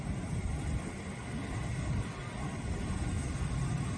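Low, steady rumble of a jet airliner's engines, wavering slightly in level.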